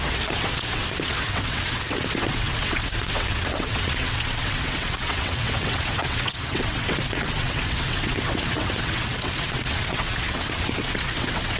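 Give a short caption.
Steady rainfall: an even hiss of rain with many separate drops ticking on hard surfaces and a low rumble underneath.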